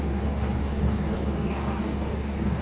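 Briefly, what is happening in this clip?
Steady low background hum or rumble.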